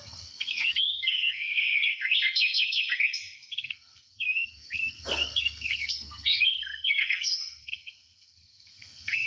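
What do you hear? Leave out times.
Several songbirds chirping and singing over one another: busy runs of short chirps, trills and whistled notes with only brief pauses.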